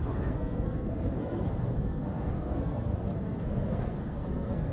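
Steady, low rumbling city-street noise with no single sound standing out.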